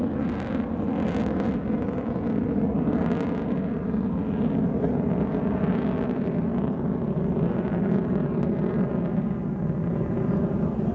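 F/A-18 Hornet fighter jet's engines heard continuously and loudly from the ground during an aerobatic display. The rushing jet noise keeps sweeping up and down in pitch as the aircraft turns and passes overhead.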